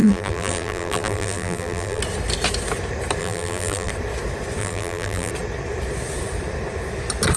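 Small ticks and scrapes of hand tools and plastic trim as a screw is taken out of a car's steering column cover, over a steady low rumble. There is a short sharp sound just after the start and a louder knock near the end.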